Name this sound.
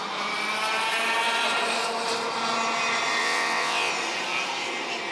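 kart engine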